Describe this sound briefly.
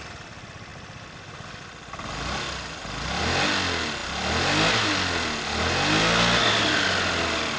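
2023 Honda Metropolitan 49cc scooter's single-cylinder four-stroke engine and exhaust, idling on the stand and blipped repeatedly.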